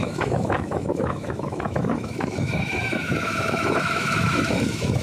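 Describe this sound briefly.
Motorcycle ridden along a street: engine running under a dense rush of wind on the phone's microphone.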